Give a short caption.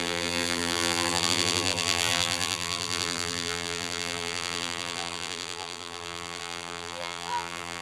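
A vehicle engine passing close by.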